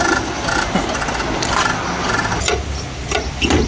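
Three sharp plastic clicks in the second half as a campervan's shore-power plug is pushed into a campsite electrical hookup socket and the hinged lid of the plastic socket box is handled.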